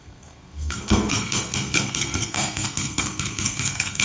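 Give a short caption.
A metal fork beating eggs, sugar and sunflower oil in a glass bowl.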